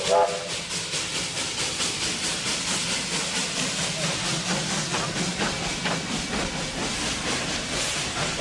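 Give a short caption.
J class steam locomotives passing close.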